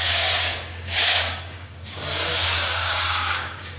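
Wide trowel drawn across wet, runny concrete screed in a series of smoothing strokes, each a rasping hiss: a short sharp one about a second in and a long one through the middle. The strokes level the fresh first layer and work trapped air out of it. A steady low hum runs underneath.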